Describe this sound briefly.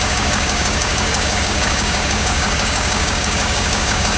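1996 Chevrolet Suburban's 5.7 Vortec small-block V8 running steadily at idle with its cylinder-four spark plug removed and a compression gauge threaded into the hole, so it runs on seven cylinders.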